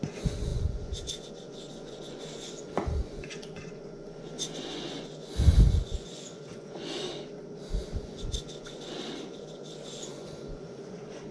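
Hands handling small fish while salting them one at a time: rubbing and rustling, with a few soft knocks against a dish, the loudest about halfway through. A steady low hum runs underneath.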